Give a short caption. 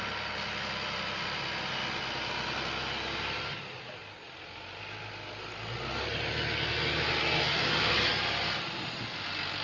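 Valtra T120 tractor engine running steadily while it pulls an Amazone AD 3000 Super seed drill.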